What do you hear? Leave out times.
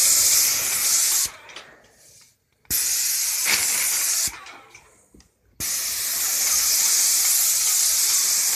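Airless paint sprayer with a 313 tip spraying paint: a loud, high hiss from the tip that starts and stops abruptly as the trigger is pulled and released. It sprays in four spells.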